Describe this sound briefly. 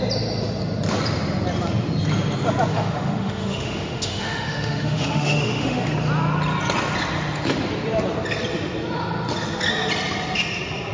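Badminton rackets striking a shuttlecock during rallies: repeated sharp hits at irregular intervals, echoing in a large hall, over a steady murmur of voices from players on the surrounding courts.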